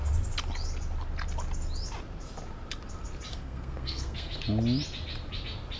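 Birds chirping: repeated short rising chirps, then a quick run of notes about four seconds in. A low rumble sits under them in the first two seconds, and there is a brief low hum from a person near the end.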